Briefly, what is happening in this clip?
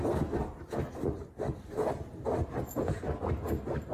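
Husky digging and pawing at a fabric-covered dog bed: irregular scratching and scuffing strokes on the cushion's fabric.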